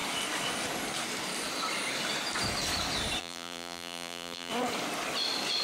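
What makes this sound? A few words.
insect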